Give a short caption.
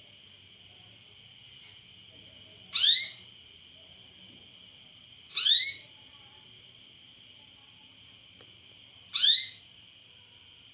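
Female domestic canary giving its breeding call.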